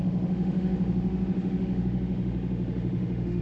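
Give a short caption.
Diesel 4x4 engine running, a steady low drone with a fast, even pulse.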